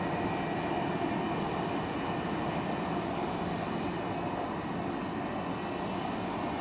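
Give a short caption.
McDonnell Douglas MD-80-series airliner taxiing, its rear-mounted Pratt & Whitney JT8D turbofans running at taxi power: a steady rush with a high whine over it, slowly fading as the jet moves away.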